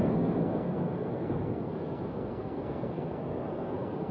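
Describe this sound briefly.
A long train passing close by on the line.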